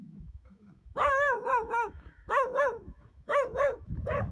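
A dog barking over and over in short, loud barks, starting about a second in and mostly coming in quick pairs.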